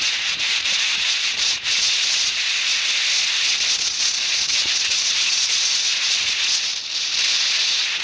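Loud, steady wind rush on the microphone of a motorcycle-mounted camera at road speed, a hard hiss that covers any engine sound.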